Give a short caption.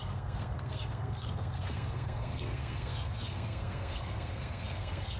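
Gaited horse's hoofbeats on soft arena sand: quick, irregular footfalls over a steady low rumble.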